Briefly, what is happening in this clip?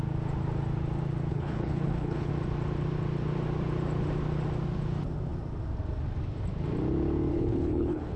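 An engine running steadily at a constant speed.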